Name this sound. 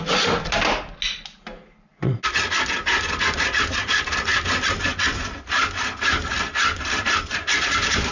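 hand saw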